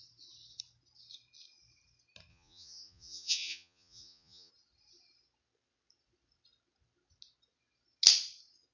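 Spring-assisted folding knife being handled, with light scraping and rustling, a sharp click about three seconds in, and a single loud snap near the end as the blade springs open.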